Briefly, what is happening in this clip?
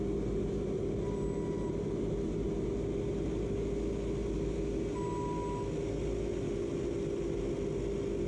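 Compact track loader's diesel engine running steadily as the machine drives and turns on its rubber tracks, with small changes in engine speed.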